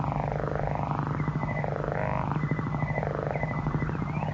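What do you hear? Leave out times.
Electric guitar playing a sustained, droning texture through effects.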